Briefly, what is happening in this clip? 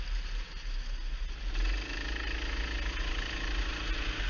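A racing kart's engine heard from the driver's seat.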